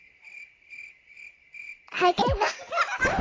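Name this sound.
cricket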